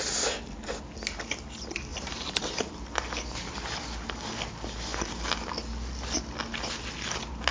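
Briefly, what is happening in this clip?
Close-miked biting and chewing of a fried sushi roll soaked in instant-noodle broth, with many small wet crackling clicks.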